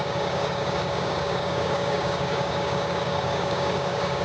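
A motor vehicle engine idling steadily: a low, even rumble with a constant tone above it and no revving.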